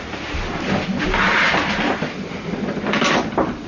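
A flat-screen TV on its stand being turned around by hand on a tabletop: a scraping, rubbing noise, then two knocks near the end as it is set in place.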